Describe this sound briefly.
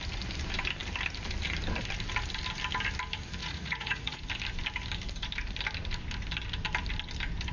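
Chicken skewers deep-frying in hot oil: continuous sizzling and crackling of bubbling oil.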